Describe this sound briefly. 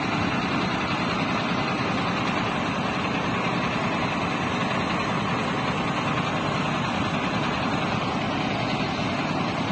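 Steady drone of idling heavy diesel trucks.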